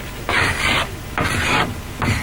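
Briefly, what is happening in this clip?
Chalk drawing lines on a blackboard: faint scraping strokes, about half a dozen, each short.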